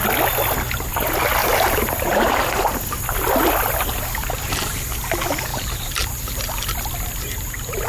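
Shallow creek water sloshing and swishing around the legs of someone wading, a soft surge roughly every second, with one sharp click about six seconds in.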